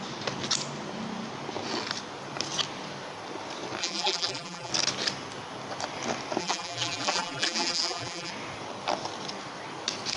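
Yu-Gi-Oh trading cards being handled in the hand, slid off a stack one after another, giving scattered soft clicks and short paper swishes at irregular intervals.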